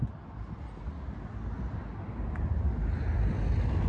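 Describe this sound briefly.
A motor vehicle driving past on the road.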